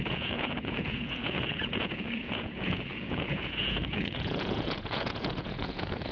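Strong wind buffeting the microphone together with water rushing and spray slapping against a Laser dinghy sailing fast through rough, choppy water, with many short splashing hits.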